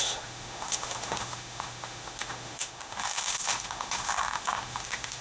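Packaging being handled and pulled off a boxed scale model: soft crinkling and rustling with small clicks, busiest a little after three seconds in, over a faint steady hum.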